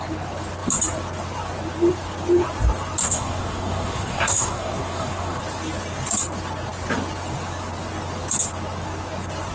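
Computer mouse clicking: about five short, sharp clicks a second or two apart, some in quick pairs, over a faint low hum.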